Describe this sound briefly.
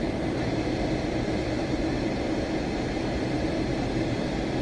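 Steady cabin drone inside a Boeing 757-200 in descent: engine and airflow noise with a strong low hum and faint steady whines above it, unchanging in level.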